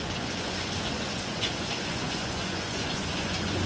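Light rain falling: a faint, even hiss with scattered individual drop ticks. A brief low hum rises near the end.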